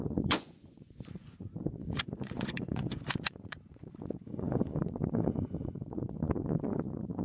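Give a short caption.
Rifle shots from a bolt-action military rifle.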